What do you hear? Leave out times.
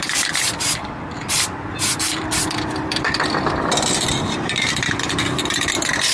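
Aerosol can of flat black spray paint being sprayed in short hissing bursts, repeated several times, onto a brake caliper.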